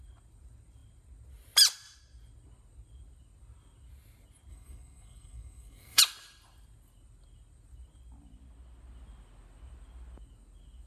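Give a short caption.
A rain frog squeaking.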